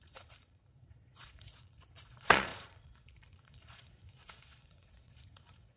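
Bubble wrap crinkling and crackling faintly as a ferret shifts about on it, with one loud sharp crack about two seconds in.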